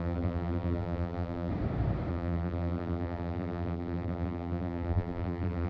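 Wind buffeting the microphone over a steady rush of ocean surf breaking below, with a stronger gust about four and a half seconds in.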